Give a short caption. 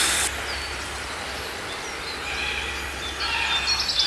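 Outdoor streamside ambience: a steady low rumble with scattered short bird chirps.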